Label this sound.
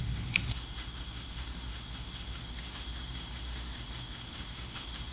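room tone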